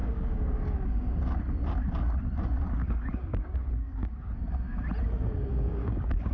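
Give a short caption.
Radio-controlled motocross bike driving over pavement, heard from its onboard camera: a heavy rumble of wind and tyre noise with frequent rattling knocks, and a faint electric-motor whine that rises and falls with the throttle.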